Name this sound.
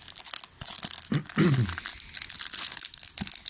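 foil wrapper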